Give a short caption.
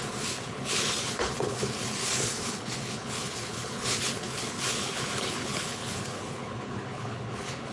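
Plastic bag rustling and crinkling as it is handled and knotted.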